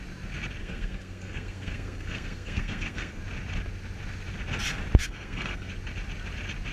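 A cruise boat's engine running at a steady hum under way, with a rush of wind and water. About five seconds in there is one sharp click.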